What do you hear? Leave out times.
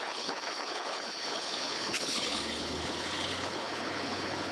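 Truck-mounted borewell drilling rig running: a loud, steady engine-and-machinery din.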